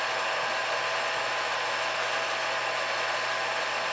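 A steady, even whirring hiss with a faint low hum underneath, unchanging throughout.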